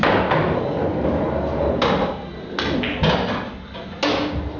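Pool balls clacking: a cue strike, balls knocking together and against the cushions and pockets of a pool table, about six sharp knocks a second or so apart, each dying away quickly.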